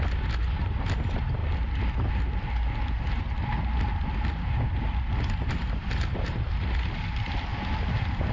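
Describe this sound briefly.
Wind rushing and buffeting over a bicycle-mounted action camera's microphone as a road bike races at speed, with a steady low rumble from the tyres and road.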